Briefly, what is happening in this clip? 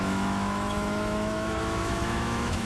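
Triumph Spitfire race car's four-cylinder engine heard from on board, held at high revs.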